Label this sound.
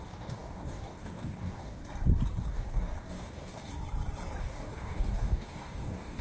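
wind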